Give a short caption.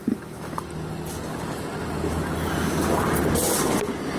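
Footsteps crunching on gravel, with a few sharp clicks.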